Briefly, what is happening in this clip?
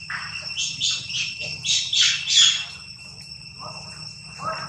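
Outdoor insect drone: a steady, shrill chorus held at several high pitches. Over it comes a run of short scratchy sounds of unclear source.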